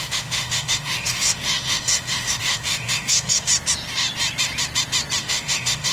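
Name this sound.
animal call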